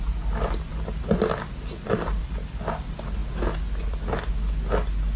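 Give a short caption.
A chunk of chalk being bitten and chewed close up: a dense, irregular run of small crisp crunches, with a louder bite now and then.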